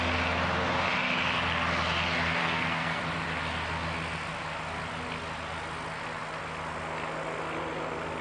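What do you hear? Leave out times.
Cessna 337 Skymaster's front and rear piston engines, in push-pull layout, running at takeoff power: a loud, steady propeller drone made of several tones at once.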